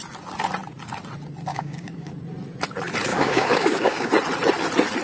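A few light clicks of plastic toys knocking together in a basket, then from about three seconds in, muddy water splashing and sloshing loudly as a hand scrubs a toy under the surface.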